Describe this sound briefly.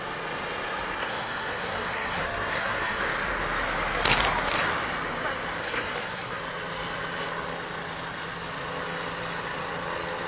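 Steady street traffic noise with a low hum, picked up by a phone mic pressed against skin.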